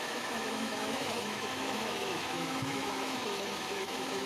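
Electric blender (mixie) running steadily without a break, grinding fresh corn kernels and water into a fine batter.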